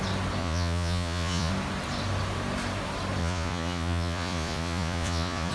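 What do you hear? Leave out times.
Dairy barn ambience: a steady low hum with faint, scattered bird chirps over it.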